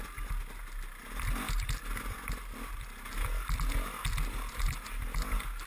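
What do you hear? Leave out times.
KTM enduro motorcycle engine revving up and down as it is ridden hard over rough ground.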